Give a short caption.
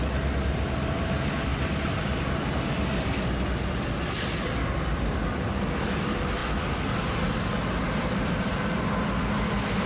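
EMD GP38-2 diesel locomotive, a two-stroke V16, hauling a cut of covered hoppers at slow yard speed.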